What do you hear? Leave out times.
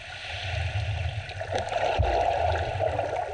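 Sea water surging and churning, heard from underwater as a low, muffled rumble that swells and fades with the wave motion. A few sharp knocks come through.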